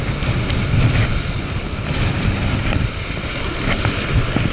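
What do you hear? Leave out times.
Strong wind buffeting the microphone with a steady low rumble, over surf washing up the sand.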